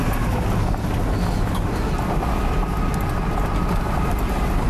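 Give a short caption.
1996 Chevy Tahoe driving with a transmission whine, described as really bad.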